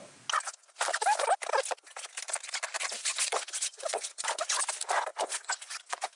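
Fabric-upholstered camper-van cushion panels being lifted and shifted by hand: quick, irregular rustling and scraping with a few sharp knocks, starting about half a second in.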